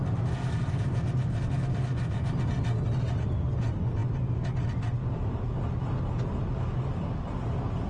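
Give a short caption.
Engine and running gear of a Buk M1 GM-569U tracked vehicle heard from inside its crew cab.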